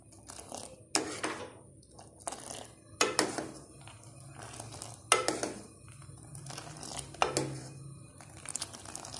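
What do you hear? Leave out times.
A metal ladle stirring and scooping boiling milk tea in a stainless steel saucepan.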